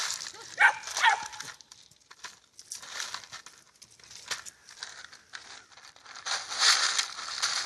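Ice cubes rattling and clattering in a plastic bowl and against each other as a labradoodle paws and noses through them, loudest near the start and again over the last few seconds. A dog gives a few short high yips about half a second in.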